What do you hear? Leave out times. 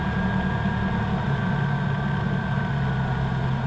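Engine and propeller of a Comco Ikarus C42B ultralight running steadily in flight, heard inside the open-framed cabin.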